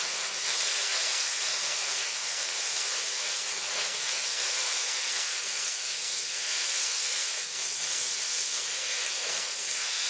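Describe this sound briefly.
Plasma cutter torch arc hissing steadily as it cuts into a stainless steel pipe fitting, spraying sparks.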